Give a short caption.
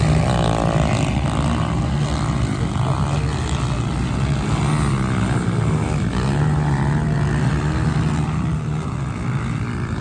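Several pit bikes racing past, their small motorcycle engines revving up and down, with pitch sweeps rising and falling as bikes come and go.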